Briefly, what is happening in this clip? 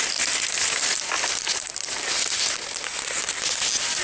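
Continuous rustling and crackling close to the microphone, a dense run of small irregular clicks over a hiss, with no steady tone or rhythm.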